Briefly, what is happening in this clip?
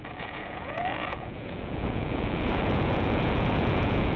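Loud rush of air over the microphone of a camera riding on a model glider in flight, swelling and fading with the glider's speed.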